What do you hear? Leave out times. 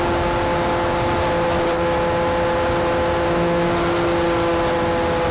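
Electric motor and propeller of a PZL-104 Wilga RC foam model plane, a steady whine with wind rushing over the microphone.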